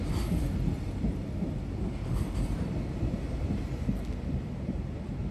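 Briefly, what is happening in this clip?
A DF200 diesel-electric freight locomotive approaches and passes close by.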